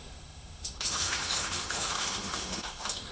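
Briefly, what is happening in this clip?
White vinegar poured from a plastic jug into a plastic tub over the rusty brush axe parts.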